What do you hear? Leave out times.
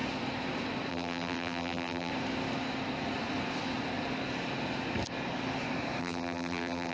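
Steady background hum of running machinery with a low steady tone, unchanging throughout.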